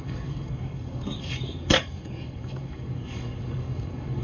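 Hands working at a car's under-bonnet fuse and relay box, with one sharp click about two seconds in and a few faint ticks, over a steady low hum.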